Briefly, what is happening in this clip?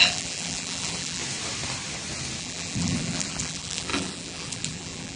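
A paratha frying in ghee on a tawa gives a steady sizzle. A steel spoon scrapes and taps against the griddle several times as the ghee is spread over it.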